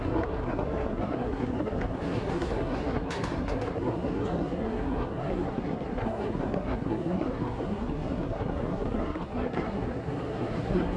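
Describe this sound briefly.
New York City L subway train running at speed through a tunnel: a loud, steady rumble of steel wheels on rail, with a few sharp clicks from the track.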